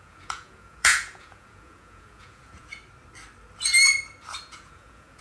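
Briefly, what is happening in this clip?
Plastic end cap and cell holder of a fake Xiaomi 10400mAh power bank being pried out of its aluminium shell.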